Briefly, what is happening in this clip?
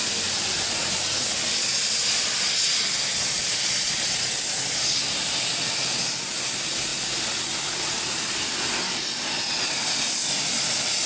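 Turbine helicopter running on the ground at a heliport pad: a steady hiss of engine noise with a faint high whine.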